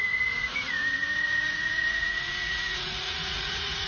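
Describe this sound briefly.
Zip-line trolley pulleys running along a steel cable: a steady whirring hiss with a high whine, and lower tones that rise slowly in pitch as the rider picks up speed.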